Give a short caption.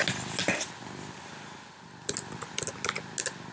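Fingers typing on a computer keyboard, a faint run of irregular key clicks, over the low, soft rumble of a cat purring close by.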